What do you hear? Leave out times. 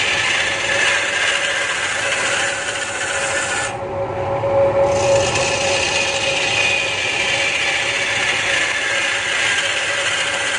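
Hand-held turning tool cutting a large spinning wooden stool blank on a belt-driven wood lathe: a steady rasping scrape, broken by several short pauses as the tool is lifted off the wood, with a steady hum from the lathe underneath.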